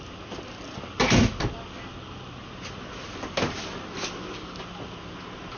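Knocks and bumps: a quick cluster of knocks a little over a second in, the loudest sound here, then two lighter knocks around three and a half and four seconds in.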